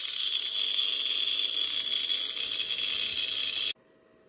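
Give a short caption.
Chattering relay on the mains buzzing as its contacts rapidly make and break, the source of EFT/burst-type interference.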